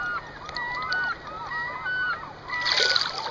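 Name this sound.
bird flock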